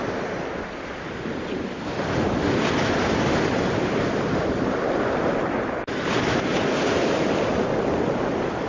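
Ocean surf and wind rushing over the microphone in a steady, even roar of water noise, which cuts out for an instant about six seconds in and then carries on.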